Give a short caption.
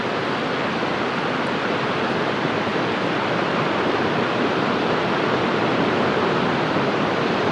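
Low sea waves breaking and washing over a flat sandy beach.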